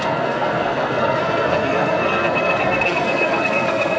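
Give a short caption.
Stockton Terminal & Eastern diesel switcher and covered hopper cars rolling slowly, with long steady wheel-flange squeals that slide slightly in pitch over the train's running rumble.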